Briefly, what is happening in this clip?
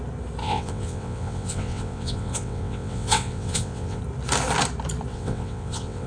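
Close-miked mouth sounds of a man eating spoonfuls of abalone rice porridge: scattered small wet clicks as he chews and swallows.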